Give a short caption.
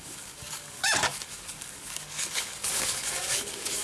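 A tissue dampened with isopropyl alcohol is rubbed over an iPad's display panel, making soft rubbing and small clicks. A few short squeaks rise in pitch.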